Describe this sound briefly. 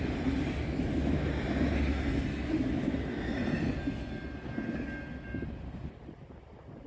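Freight train of autorack cars rolling past close by: a steady rumble of steel wheels on rail with scattered sharp clicks and clanks.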